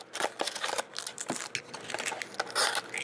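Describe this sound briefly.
Foil-wrapped trading card packs being handled close to the microphone.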